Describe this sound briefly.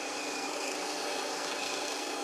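DeWalt DW788 scroll saw starting up abruptly and running steadily, its blade cutting wood, with a steady hum underneath.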